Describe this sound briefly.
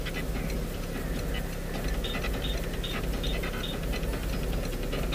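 A car's turn signal ticking at an even pace inside the cabin, over a low, steady engine and road hum.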